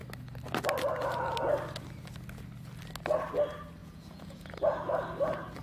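Eight-week-old Kooikerhondje puppies barking in play as they wrestle, in three short bursts: about half a second in, around the middle, and near the end.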